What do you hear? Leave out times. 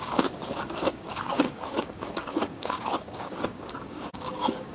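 Chewing a mouthful of powdery freezer frost.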